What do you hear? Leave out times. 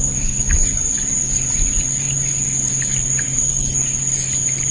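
Night-time crickets trilling in one unbroken, high-pitched chorus.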